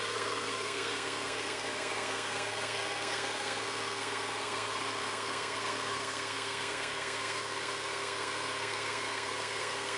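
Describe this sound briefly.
A machine running with a steady hum.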